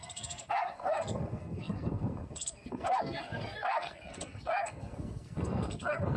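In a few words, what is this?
dog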